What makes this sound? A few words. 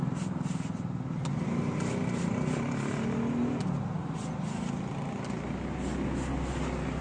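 road traffic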